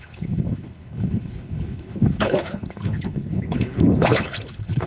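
Water sloshing and splashing in a boat's live well as a bass thrashes while being grabbed out by hand, with two sharper splashes about two and a half and four seconds in.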